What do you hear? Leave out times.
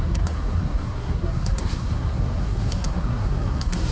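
Bible pages being turned and handled while looking up a verse: scattered light clicks and a few soft rustling swishes.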